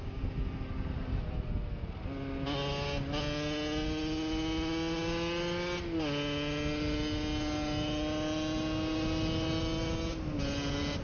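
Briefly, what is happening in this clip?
Yamaha DT 50's single-cylinder two-stroke engine pulling along the road.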